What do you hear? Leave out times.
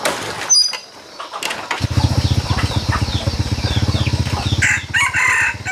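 A rooster crows and chickens call, with scattered rustling and clicks.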